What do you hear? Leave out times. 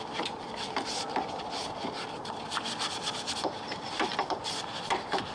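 Small bristle detail brush scrubbing soapy painted metal around a truck's hood latch: irregular scratchy strokes with many sharp clicks and ticks over a steady background hiss.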